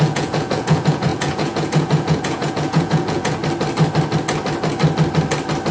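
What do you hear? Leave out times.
CNY portable computerized embroidery machine stitching a design: a rapid, even clatter of needle strokes with a faint motor whine, the hoop carriage stepping under it. It is running normally on a test stitch after repair.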